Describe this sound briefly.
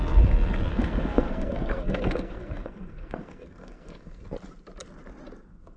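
Talaria Sting electric dirt bike riding a dirt trail: the electric motor's whine rises and falls in pitch over rumbling tyre and wind noise.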